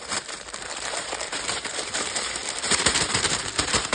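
Clear plastic packaging bag crinkling steadily as hands handle it and open it.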